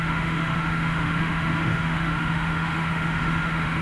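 Steady background hum and hiss with a thin, constant high whine, unchanging throughout; no distinct sound events.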